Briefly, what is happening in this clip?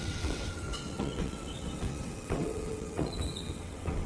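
Regional passenger train rolling slowly past a station platform: wheels clicking over rail joints and points, with repeated high squeals from the wheels.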